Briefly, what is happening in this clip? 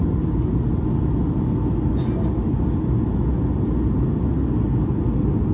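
Cabin noise inside an Airbus A220-300 in flight, heard from a window seat by the wing: a steady rush of airflow and engine noise from its Pratt & Whitney PW1500G geared turbofans, with a low rumble and a steady hum. There are a few faint clicks.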